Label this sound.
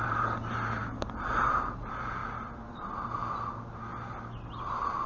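lawn mower starter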